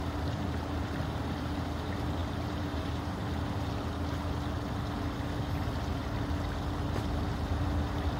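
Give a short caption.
Steady low mechanical hum with a constant tone, unchanging, with no shot or impact.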